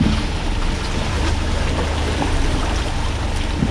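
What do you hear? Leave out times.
Off-road vehicle driving on a rough trail: a steady low engine rumble under road and wind noise.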